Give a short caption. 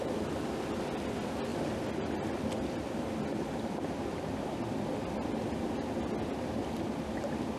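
Mountain creek rushing over a small rock cascade into a pool: a steady, even rush of water.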